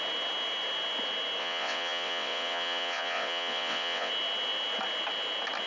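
Scattered small plastic clicks and ticks of a speaker and its screws being fitted by hand into a telehandler's cab roof lining, a dozen or so short sharp clicks in quick clusters, over a steady high-pitched tone.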